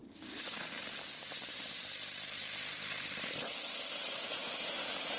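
A 'Brummer' ground-spinner firework burning with a loud, steady hissing buzz. It flares up about half a second in and dies away near the end.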